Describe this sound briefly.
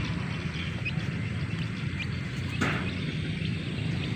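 Young chicks peeping in short, faint high chirps, scattered over a steady low rumble.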